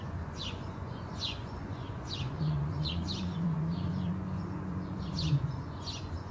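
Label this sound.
birds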